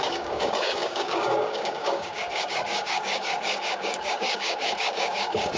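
A hand rubbing quickly back and forth over a rusty metal compliance plate on an old ute's door, about five or six scraping strokes a second, wiping off grime to read it.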